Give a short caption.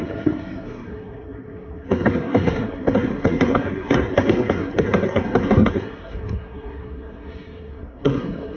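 Fireworks going off in repeated volleys.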